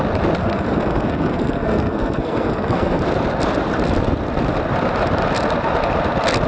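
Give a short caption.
Steady wind rush and tyre-on-asphalt noise from a road bike riding at race speed, picked up by a bike-mounted camera's microphone, with scattered light clicks and rattles.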